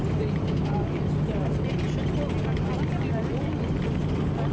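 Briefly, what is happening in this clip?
Interior sound of a LAZ-695N bus under way: the engine running with a steady low drone, over constant road and body noise.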